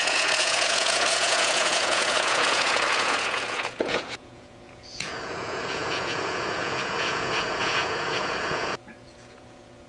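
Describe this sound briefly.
A handheld butane torch heating a thin steel wire.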